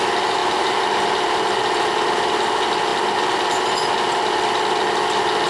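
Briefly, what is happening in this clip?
Small-gauge (Super 8) film projector running with a steady mechanical hum.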